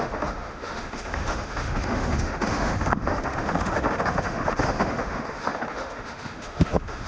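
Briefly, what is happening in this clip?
Enduro mountain bike ridden downhill at race pace over rough ground: constant tyre noise on rock and gravel with the frame, chain and suspension rattling and clattering.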